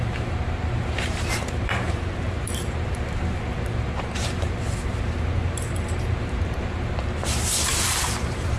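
Fabric being handled and shifted, with one sharp click about one and a half seconds in and a longer rustle near the end, over a steady low hum.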